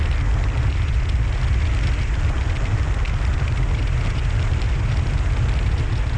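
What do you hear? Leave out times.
Wind buffeting a GoPro's microphone as a gravel bike rides fast on a gravel road, with the tyres rolling and crunching over the gravel. The noise is loud and steady, heaviest in the deep rumble.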